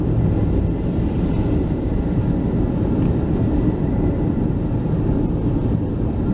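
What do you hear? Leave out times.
Steady road and engine noise of a car heard from inside the cabin while driving on a wet road, a constant low rumble with tyre hiss rising briefly now and then.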